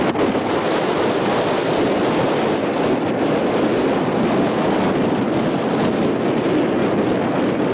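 Steady loud wind rushing and buffeting on the microphone.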